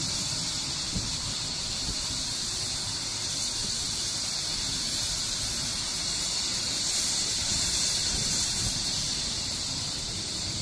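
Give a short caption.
Bell 427 helicopter's Pratt & Whitney PW207D turboshaft engines starting up: a steady high hiss and whine.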